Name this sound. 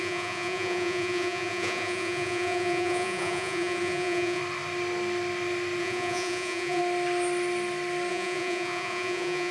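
CNC milling machine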